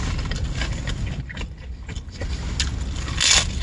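A crunchy bite into a hard-shell taco about three seconds in, followed by a few softer crunches of chewing, over a low steady rumble.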